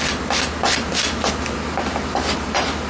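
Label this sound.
knife scraping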